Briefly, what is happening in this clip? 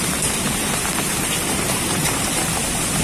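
Heavy rain falling steadily on garden foliage: a dense, continuous patter of drops on leaves.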